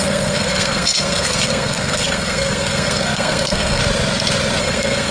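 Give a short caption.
Sparse light metal clicks and taps of a hand tool on the pinion end of a removed rack-and-pinion steering rack.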